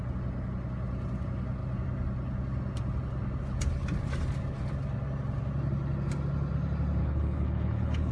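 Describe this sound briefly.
The 6.7-litre Cummins turbo-diesel inline-six of a 2015 Ram 3500, heard from inside the cab while driving.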